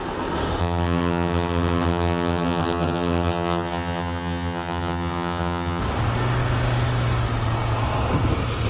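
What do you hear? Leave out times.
Steady rush of wind and road noise at speed during a downhill longboard run.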